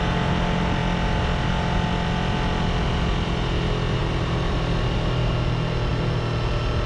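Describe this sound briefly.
Yamaha R3's parallel-twin engine running while the bike is ridden, its pitch rising and falling with the throttle and gear changes.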